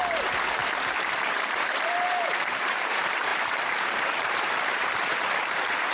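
Studio audience applauding: dense, steady clapping with a couple of short cheers rising above it.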